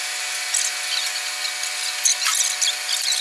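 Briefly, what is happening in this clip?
Steady machinery hum from construction-site equipment.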